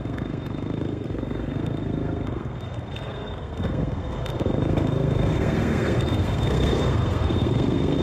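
Motorcycle engines running in street traffic, swelling louder from about halfway through as bikes come close.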